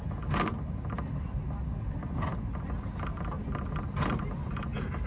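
Takao Tozan cable car (funicular) running downhill: a steady low rumble, with a short higher-pitched noise coming through three times at about two-second intervals.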